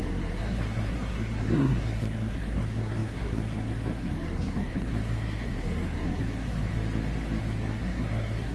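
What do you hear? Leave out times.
Steady low rumble of storm wind against the house, heard from indoors through a closed window, with a faint steady hum underneath.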